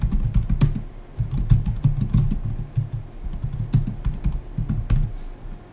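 Typing on a computer keyboard: a quick run of keystrokes as a short phrase is typed, stopping about five seconds in.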